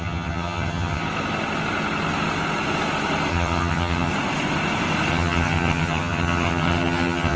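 A dump truck's diesel engine running steadily, growing slightly louder over the stretch, then cutting off abruptly near the end.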